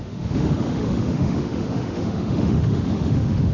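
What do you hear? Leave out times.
Very strong wind buffeting the camera microphone.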